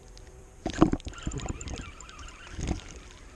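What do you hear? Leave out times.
Scattered faint clicks from a spinning rod and reel being handled.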